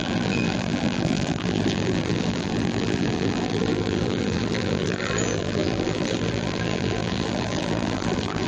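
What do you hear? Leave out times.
Steady outdoor background noise, a low rumble with hiss, broken by a few brief knocks or flaps.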